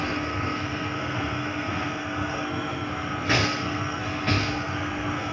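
Vande Bharat electric train set heard from inside the driver's cab: a steady low rumble with a constant electrical hum, and three short sharp clacks in the second half.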